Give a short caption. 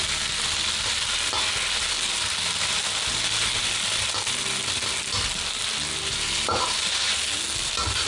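Wide rice noodles and chicken sizzling in a hot wok as they are stir-fried, with a metal spatula scraping and clinking against the pan now and then.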